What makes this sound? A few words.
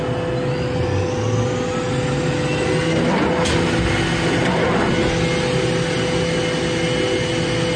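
CNC spindle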